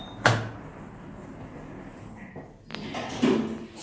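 Stannah lift car's platform button pressed with a short beep, then a sharp knock about half a second in and another click near three seconds in as the lift's doors start to close.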